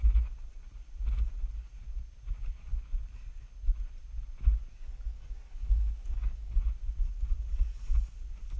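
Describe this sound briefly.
Bicycle rattling and knocking as it rolls down a rough dirt singletrack, over a steady low rumble of wind and trail vibration on the handlebar-mounted camera.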